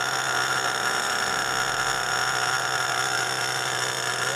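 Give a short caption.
Radio-controlled model car's motor: a steady hum made of several even tones.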